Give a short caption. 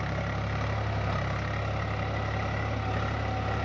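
Swaraj tractor's diesel engine running steadily at an even pitch while it pulls a tine cultivator through the soil.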